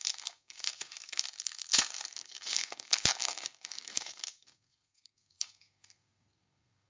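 Foil wrapper of a Magic: The Gathering booster pack being torn open and crinkled by hand: dense crackling for about four and a half seconds. After that come only a few faint ticks as the cards are handled.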